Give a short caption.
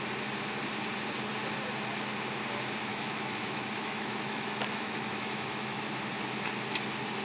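Fire truck's engine running steadily, a constant hum that does not change.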